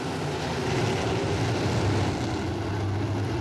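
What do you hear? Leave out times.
Dirt-track modified race cars' V8 engines running at racing speed, the engine notes rising and falling as cars pass.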